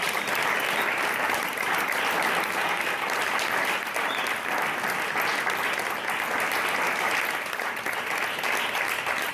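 Audience applauding, a dense round of clapping that thins into more separate claps near the end.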